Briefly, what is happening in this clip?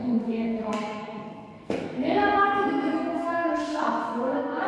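A woman talking in Italian, with a few taps and thumps of cowboy-boot steps on the floor.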